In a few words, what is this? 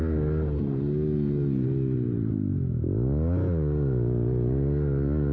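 pit bike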